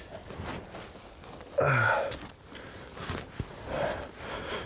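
A man's strained grunt of effort about two seconds in, between quieter breaths and faint scuffs, as he squeezes his body through a narrow hole in the rock.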